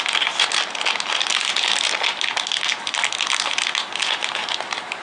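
Small plastic parts bag crinkling and crackling in irregular bursts as it is opened and a part is taken out by hand, busiest in the middle.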